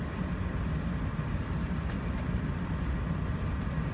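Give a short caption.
Steady low rumble inside the cabin of an Airbus A380 taxiing, with its Rolls-Royce Trent 900 engines at low power and a faint steady high whine.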